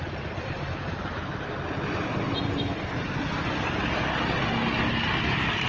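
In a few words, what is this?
road traffic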